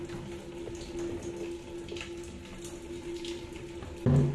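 A cut ring of PVC pipe being handled and pushed into the doorknob hole of a PVC door: a few light plastic ticks, then one sharp knock about four seconds in. A steady faint hum runs underneath.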